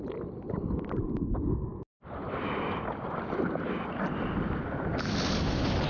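Sea water sloshing and splashing right at the microphone at surface level as a bodyboarder paddles out, with a brief total dropout about two seconds in. Near the end a brighter, hissing rush of a wave breaking close by.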